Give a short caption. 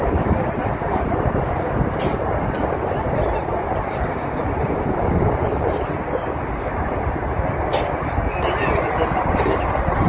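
Indistinct voices of players and people on the sideline, with no clear words, over a steady outdoor background noise.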